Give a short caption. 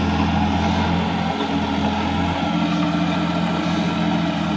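Sonalika DI-50 RX tractor's diesel engine running steadily under load as it drags a levelling board through a flooded, muddy rice paddy.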